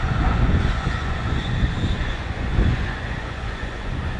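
E531 series electric commuter train running at speed along the track and moving away. Its steady rushing running noise slowly fades.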